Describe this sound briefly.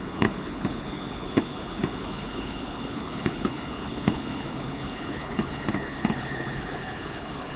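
Nottingham Express Transit tram pulling into a stop, its whine falling in pitch as it slows, over frequent sharp pops and crackles of fireworks.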